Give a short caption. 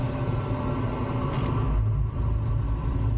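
Glider variometer beeping, its pitch rising and falling as the climb rate changes in lift.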